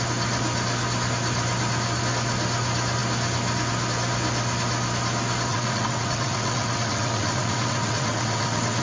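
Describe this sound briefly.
A few light clinks and knocks of metal being handled.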